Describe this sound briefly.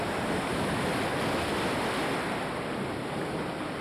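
Sea surf washing in over shoreline rocks in swells that rise and fall.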